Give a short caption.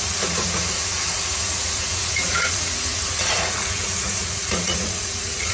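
Potato french fries sizzling in hot oil in a kadhai as they are stirred and lifted out, done, with a wire skimmer. The skimmer clicks and scrapes against the pan now and then over the steady hiss of the frying.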